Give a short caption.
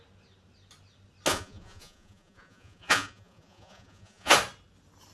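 Impatient knocking to be let in.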